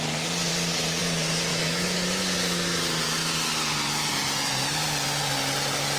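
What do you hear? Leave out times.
John Deere pulling tractor's diesel engine running flat out under full load as it drags the weight-transfer sled.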